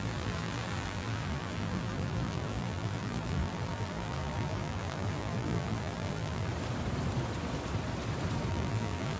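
Flash-flood water rushing through a wadi: a steady, dense rush with a heavy low rumble that does not let up.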